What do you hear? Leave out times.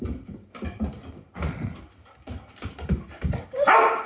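A puppy yipping and whimpering over a run of low bumps and rustles.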